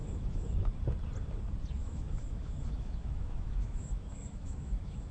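Outdoor field ambience: wind rumbling on the microphone, with faint short high-pitched chirps repeating here and there.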